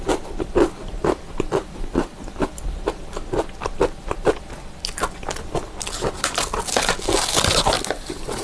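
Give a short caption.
Close-miked crunching and chewing of hard honey wheat braided pretzel twists.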